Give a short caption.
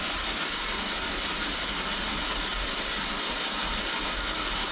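Steady static hiss from a radio-scanning ghost-hunting device sweeping the bands, with only small flickers in level. It picks up no stations, just noise.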